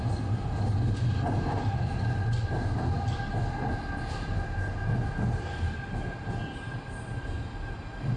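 Guangzhou Metro Line 4 L5 (SFM37) linear-induction-motor train running into the station and braking to a stop: a low running noise with a steady high whine from its Times Electric IGBT-VVVF inverter. The sound fades out near the end as the train slows.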